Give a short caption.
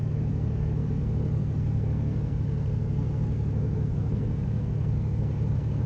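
Peterbilt 379's straight-piped Detroit Diesel Series 60 engine running steadily at highway speed, heard from inside the cab as a deep drone.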